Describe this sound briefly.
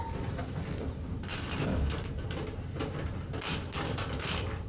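Small clicks, taps and rustles of stiff electrical wires and plastic twist-on wire connectors being handled and screwed together by hand, coming in irregular clusters over a faint low hum.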